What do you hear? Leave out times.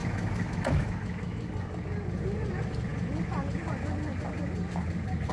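Vehicle engine idling with a steady low hum.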